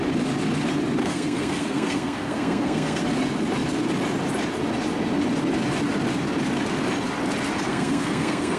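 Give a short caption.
Freight train cars, tank cars among them, rolling past close below: a steady loud rumble of steel wheels on rail with quick clicking as wheels cross rail joints.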